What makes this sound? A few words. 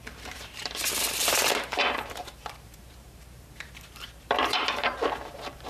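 playing cards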